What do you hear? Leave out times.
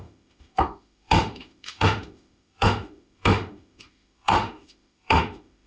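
Bowl adze chopping into green black walnut while hollowing a bowl.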